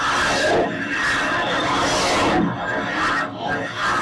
Sound effects > Other
Strange Warping
Made this on accident while playing with paulstretches in audacity